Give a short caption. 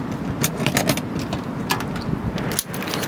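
Metallic clicks and clanks from an aluminium storage box being handled: set down, its latches snapped open and its lid lifted.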